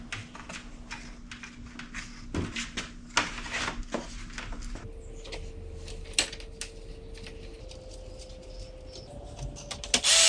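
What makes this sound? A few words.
cordless drill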